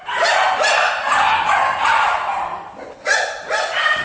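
Dog barking repeatedly, with a brief pause near the end.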